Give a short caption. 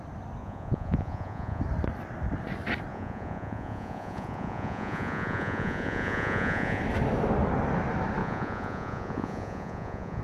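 A car passing on a nearby road.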